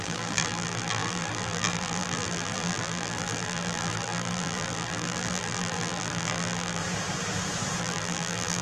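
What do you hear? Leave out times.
Scallops sizzling in hot fat in a nonstick frying pan, a steady hiss.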